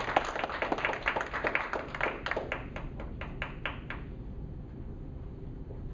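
A small group of people clapping for about four seconds, the claps thinning out and stopping; after that only a low steady room noise remains.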